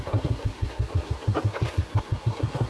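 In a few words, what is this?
engine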